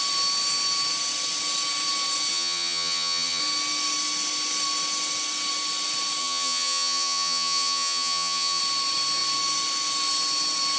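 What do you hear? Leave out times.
Cordless drill with a sanding pad running steadily, sanding a black walnut bowl on the lathe, a constant whine.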